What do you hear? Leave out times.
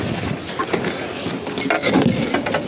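Handling noise from a handheld camera moved about close up: irregular clicks, knocks and rustles.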